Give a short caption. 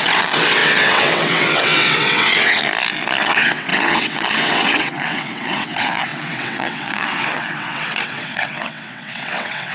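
450cc four-stroke race quads revving hard on a dirt motocross track, the engine note rising and falling through the gears.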